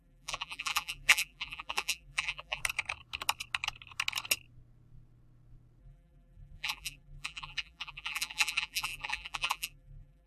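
Fast typing on a computer keyboard: two runs of rapid keystrokes with a pause of about two seconds between them.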